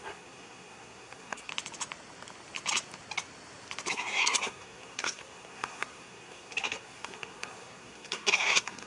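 Domestic cat giving a few short, squeaky mews, with small clicks in between.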